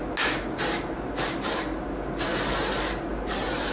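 Aerosol can of Osis Glamination strong-hold shine hairspray being sprayed: a sharp first spurt, three short puffs, then two longer hissing sprays of about a second each.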